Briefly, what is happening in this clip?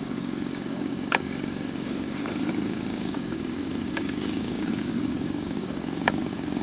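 Quadra 75cc two-stroke petrol engine of a giant radio-controlled Bf 109E model, running steadily at idle.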